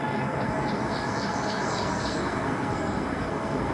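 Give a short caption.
A car approaching along the road, its tyre and engine noise rising slightly, over a steady background of insects.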